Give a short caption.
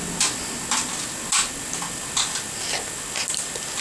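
Light, sharp clicks and taps at irregular intervals, about a dozen spread unevenly through the stretch, over a quiet room.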